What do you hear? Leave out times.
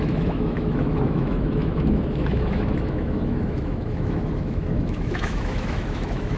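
Wind buffeting the microphone in a steady low rumble, over choppy harbour water lapping against the rocks of the pier.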